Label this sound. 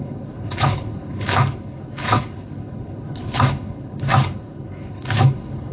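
knife chopping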